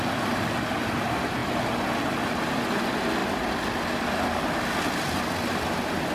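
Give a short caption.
Istobal M1 rollover car wash at work: its big horizontal brush spinning and scrubbing over a car amid water spray, over a steady motor hum. The noise is steady throughout.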